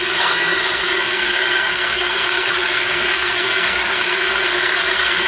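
Cylinder boring bar running with a counterbore cutter, a steady mechanical whir with a constant hum; the bar has just been started to bring the cutter down onto the cylinder and set the depth zero.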